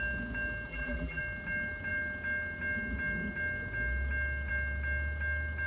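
Railway level crossing bell ringing steadily at about three strokes a second, over a low rumble that swells from a little past halfway.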